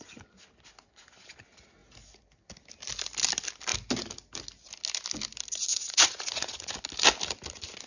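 Foil wrapper of a Pokémon booster pack being torn open and crumpled by hand. Faint card-handling clicks come first; about two and a half seconds in, a dense crinkling and tearing starts and lasts about five seconds, with the sharpest crackles in its second half.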